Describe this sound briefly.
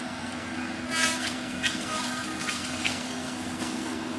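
Cat 573C feller buncher running steadily under its diesel engine.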